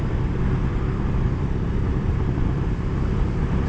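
Suzuki SV650S V-twin motorcycle running at steady road speed, heard from the rider's helmet with wind rushing over the microphone.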